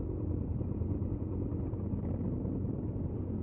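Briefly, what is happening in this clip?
Motorcycle engines in a slow-moving group ride, heard from a rider's own bike: its engine runs steadily with small shifts in pitch among the other bikes' engines.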